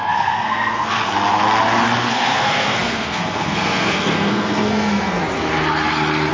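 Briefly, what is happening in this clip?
Tyres screeching as a car slides sideways through a corner, with car engines revving up and down at high speed.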